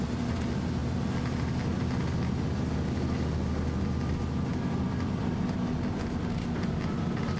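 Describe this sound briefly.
A bus engine running, heard from inside the passenger saloon.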